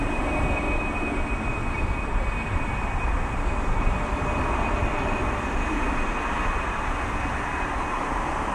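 Jet airliner engines running: a steady broad rush with a thin high tone held over it.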